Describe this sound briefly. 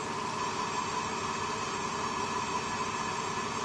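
Retrofitted 1988 Romi CNC lathe running a roughing cut, a steady machine hum with a constant mid-pitched tone.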